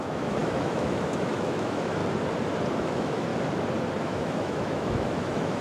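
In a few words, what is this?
ambient noise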